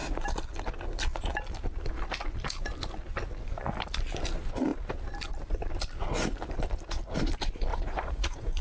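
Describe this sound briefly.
Close-miked eating sounds: chewing and mouth noises as noodles, rice and fish are eaten, a dense run of short clicks over a steady low hum.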